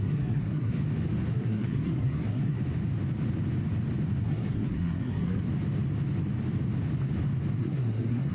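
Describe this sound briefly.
Steady in-flight cabin noise of a Boeing 787-8 airliner: a constant low rumble of engines and airflow heard from a window seat, with no change in level.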